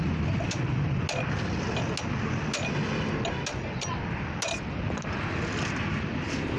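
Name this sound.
hammer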